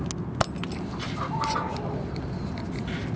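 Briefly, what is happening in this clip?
A few sharp clicks of a screwdriver working the upper oil plug on an outboard motor's gearcase as it is opened for an oil drain, over a steady low background rumble.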